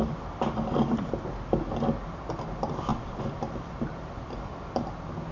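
Irregular light clicks and taps of hand soldering work on a stained-glass piece: soldering iron, solder and tools touching the foiled glass and metal border, over a low steady hum.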